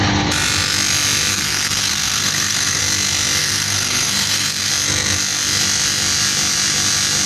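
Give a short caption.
Electric-motor grinding wheel regrinding a motorcycle camshaft's cam lobe, a steady loud grinding hiss, as the lobe is reprofiled for a 6 mm valve lift.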